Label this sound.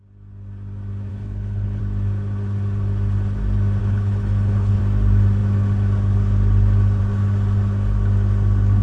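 laundry machine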